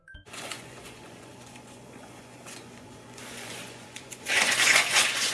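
Plastic candy wrappers crinkling and rustling as wrapped sweets are handled and dropped into a cloth tote bag. The loudest crinkling comes in a burst lasting about a second, about four and a half seconds in.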